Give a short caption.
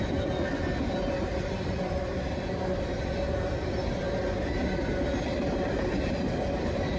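A freight train of empty coal hopper cars rolling past, its steel wheels rumbling and clacking over the rail joints with a steady squeal.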